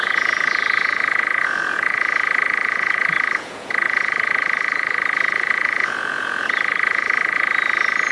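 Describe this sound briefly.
European nightjar churring.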